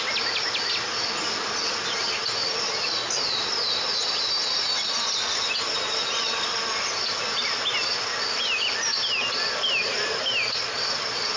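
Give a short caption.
Graphite pencil scratching on drawing paper in short clusters of strokes, over a steady, high, rapidly pulsing insect-like trill.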